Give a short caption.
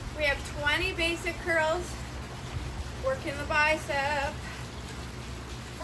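A woman singing with vibrato in three short phrases, over a steady low rumble.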